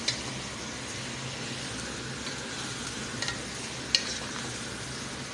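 Wooden spatula stirring raw chicken pieces through tomatoes and onions in a pot, with a light sizzle from the hot pan and three sharp knocks of the spatula against the pot, the loudest a little past the middle.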